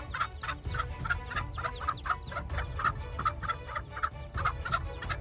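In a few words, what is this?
chicken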